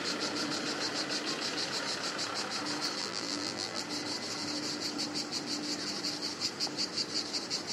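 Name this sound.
cicada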